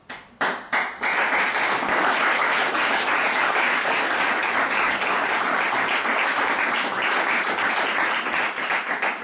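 Audience applauding. It starts with a few scattered claps, swells into steady applause for about eight seconds, then stops with a last couple of claps.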